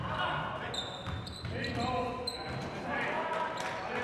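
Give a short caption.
Basketball game in a large gym: the ball bouncing on the hardwood court and players calling out indistinctly, with a hall echo.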